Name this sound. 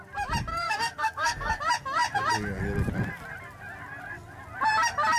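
goose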